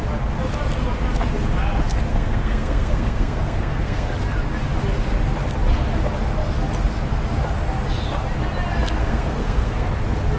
Mafamude, Portugal - Soundwalk, RTP
Soundwalk in RTP, Porto.
Zoom H4n and Zoom H2
Carlo Patrão & Miguel Picciochi